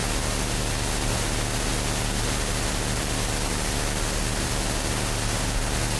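Steady hiss of an amplified investigation audio recording, the recorder's noise floor, with a faint low hum under it, as played back while listening for EVPs.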